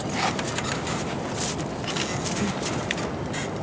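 Rustling with scattered small clicks: handling noise from a handheld camera pressed against a skydiver's harness and gear.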